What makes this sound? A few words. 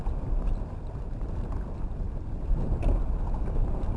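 wind noise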